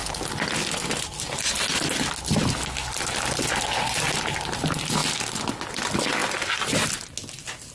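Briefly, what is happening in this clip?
Hands squeezing and kneading a large mass of foamy slime, giving a dense run of tiny crackles and squelching pops.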